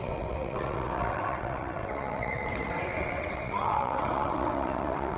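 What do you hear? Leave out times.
People talking in a large badminton hall, with scattered sharp taps of rackets striking shuttlecocks and a steady low hum.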